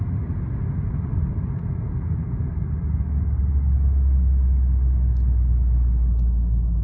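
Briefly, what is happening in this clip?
Audi S3 8V's turbocharged 2.0-litre four-cylinder engine and exhaust heard from inside the cabin at low revs, with the exhaust flaps deactivated by coding.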